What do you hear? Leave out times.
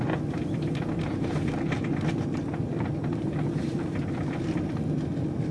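Airbus A340-300 cabin noise while taxiing: a steady low rumble of the engines and airflow heard inside the cabin.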